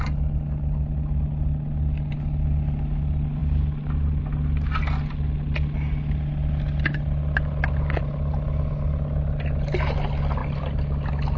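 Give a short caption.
A steady low motor hum at a fixed pitch.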